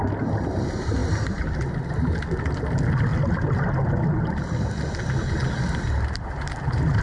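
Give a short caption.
Muffled underwater rumble picked up by a camera in a waterproof housing, with a scuba diver's breathing through a regulator.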